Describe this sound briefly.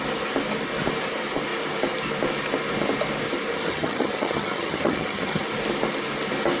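Silicone whisk stirring shredded green papaya through thick flour batter in a bowl.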